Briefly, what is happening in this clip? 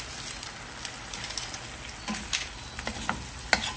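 Wooden spoon stirring chicken and potatoes in coconut milk in a ceramic-coated frying pan, with a soft simmering sizzle under it and scattered light taps and scrapes of the spoon against the pan.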